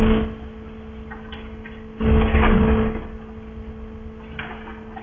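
Classroom room tone with a steady electrical hum, broken by two short bursts of noise, one right at the start and a longer one about one and a half seconds in, with a fainter one near the end.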